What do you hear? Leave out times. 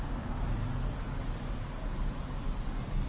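Road traffic alongside: a steady low rumble of vehicle engines and tyres.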